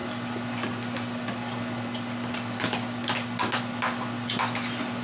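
Metal spoon clicking and scraping against a plastic food container, a handful of sharp clicks in the second half, over a steady low electrical hum.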